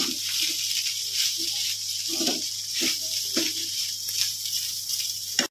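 Chura matar (flattened rice with peas) sizzling in a kadhai while a metal spatula stirs and scrapes through it, giving a steady hiss under short irregular scrapes. The sound cuts off suddenly near the end.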